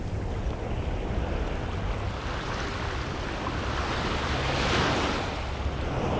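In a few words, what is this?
ocean waves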